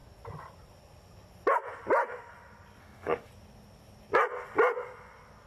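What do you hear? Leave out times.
Dog barking.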